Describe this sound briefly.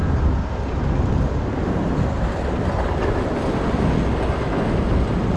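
City street traffic (cars and trams) heard from a moving bicycle, with an uneven low rumble throughout.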